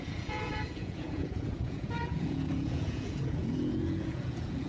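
Street traffic rumbling steadily, with a short car horn toot about half a second in.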